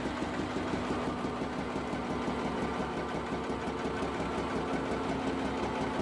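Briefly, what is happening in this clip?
Witte 10 HP single-cylinder stationary engine running steadily, a fast, even beat of firing strokes with the big flywheel turning.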